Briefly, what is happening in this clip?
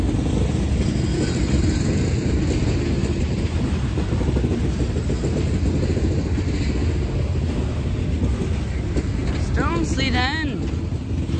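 A BNSF freight train's loaded coal cars roll past close by, making a steady, loud rumble of steel wheels on the rails.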